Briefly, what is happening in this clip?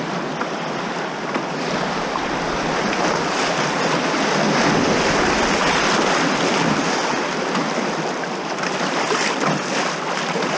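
Fast river current rushing and splashing against a loaded canoe's hull as it runs a riffle.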